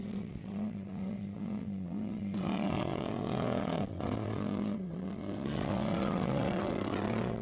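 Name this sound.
truck engine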